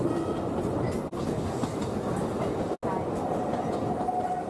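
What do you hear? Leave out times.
Alishan Forest Railway narrow-gauge train running: a steady rumble of wheels on the rails with a clickety-clack of rail joints.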